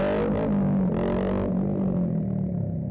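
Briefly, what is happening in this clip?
Honda Grom MSX125's single-cylinder engine through a cheap aftermarket dual-outlet full exhaust, revving up and down as the bike rides past and around; the pitch rises and falls again and again.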